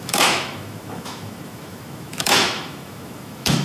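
Three sharp clicks or knocks, the first two about two seconds apart and the third about a second later, each dying away in an echo of a large, hard-walled empty room.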